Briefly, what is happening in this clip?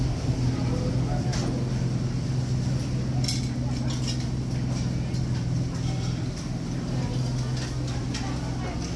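Busy covered-market ambience: scattered voices of vendors and shoppers over a steady low engine-like hum, with occasional sharp clicks and knocks.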